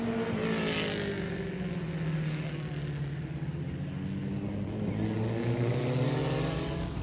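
Several mini stock race cars' four-cylinder engines running hard at racing speed, the pitch of each rising and then falling as the cars go by one after another. The two loudest passes come about half a second in and near the end.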